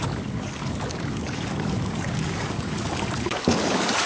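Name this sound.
pebble beach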